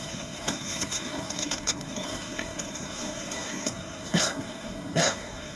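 Rope and cloth being handled and pulled tight while a wooden splint is tied onto an injured leg, with faint scattered clicks and rustles. Two short, louder sounds come about four and five seconds in.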